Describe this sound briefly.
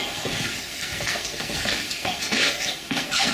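Gray squirrel chewing dried corn kernels: faint, irregular crunching and clicking, with a few sharper cracks.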